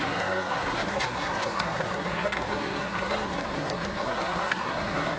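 Small two-stroke motorcycle engine idling steadily, its pitch wavering briefly with light throttle near the start and again near the end.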